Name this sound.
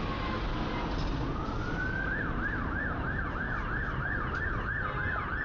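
siren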